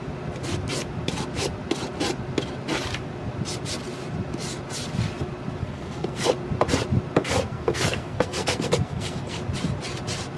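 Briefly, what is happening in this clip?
Hand sanding block rubbed in quick back-and-forth strokes over a painted chipboard box, scratching back a coat of antiquing cream, with a few short pauses.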